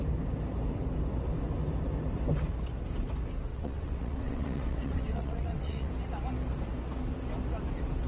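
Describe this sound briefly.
Steady drone of a truck's engine and tyres on a wet highway, heard from inside the cab.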